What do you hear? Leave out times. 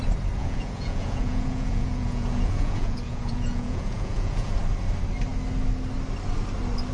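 Truck engine heard from inside the cab, running steadily as the truck crawls over a rough, rocky dirt road, with a low drone that comes and goes and light rattles and squeaks from the cab.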